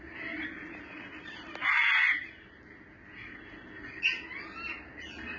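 African grey parrots calling: scattered short whistles and chirps, with one harsh squawk lasting about half a second, about one and a half seconds in, the loudest call.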